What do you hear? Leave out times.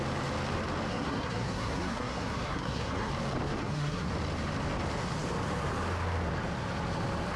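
Motorcycle engine running under way on a wet road, with the hiss of tyres on the wet surface.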